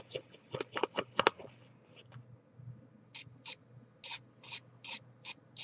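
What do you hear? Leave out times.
A small plastic fork scraping and knocking in a plastic tray as it works stiff, hardened chocolate sauce.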